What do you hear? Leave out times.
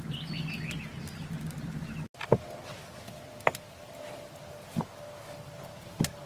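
Small birds chirping in short repeated calls over a low steady hum.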